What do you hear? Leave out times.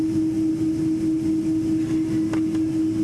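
Airliner cabin noise while taxiing.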